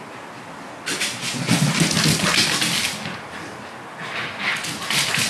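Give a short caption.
Pembroke Welsh Corgi's claws clicking and paws thudding on a hardwood floor as he runs past at full speed. It comes in three rushes of rapid clicks.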